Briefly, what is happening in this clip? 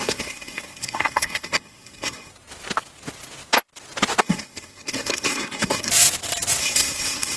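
A shop towel being rubbed and wiped over the cast-iron head of a milling machine, in long scrubbing stretches.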